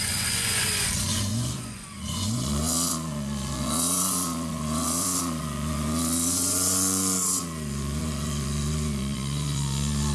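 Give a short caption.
Jeep Wrangler's engine revving hard in uneven surges.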